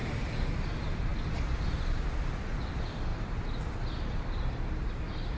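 Outdoor ambience: a steady low rumble, like distant traffic and wind, with short high chirps recurring about twice a second.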